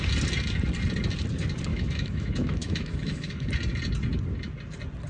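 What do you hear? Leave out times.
Wind buffeting the microphone of a phone in a bicycle handlebar mount during a ride, with rattles and knocks from the mount and bike jolting over bumps.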